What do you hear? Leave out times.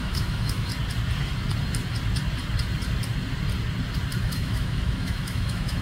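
A squirrel gnawing at a nut.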